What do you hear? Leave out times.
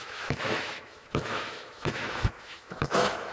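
Basketballs bouncing on a bare concrete floor, a rapid, irregular run of sharp thuds with footsteps mixed in, echoing off the metal walls of a large empty barn.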